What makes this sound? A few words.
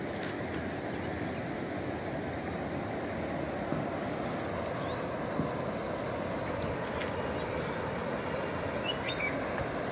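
ambience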